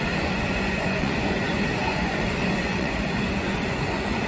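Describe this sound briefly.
Class 66 diesel-electric freight locomotive, with its two-stroke V12 engine, passing at speed.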